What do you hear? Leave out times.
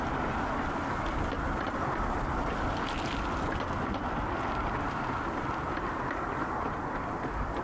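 Narrow-gauge passenger carriages rolling past: a steady rumble of wheels on track, with frequent sharp clicks as the wheels run over rail joints.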